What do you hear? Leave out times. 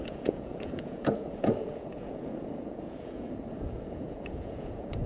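Fat bike rolling over snow: a steady low rumble of the wide tyres.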